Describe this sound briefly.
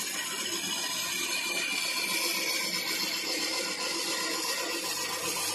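Electric motor and belt drive of a sickle-serrating machine running, with a sickle blade pressed against its small toothing wheel: a steady scraping noise as teeth are cut into the blade's edge.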